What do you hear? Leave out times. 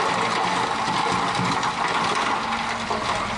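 Heavy diesel earthmoving machinery at work, a bulldozer with dump trucks.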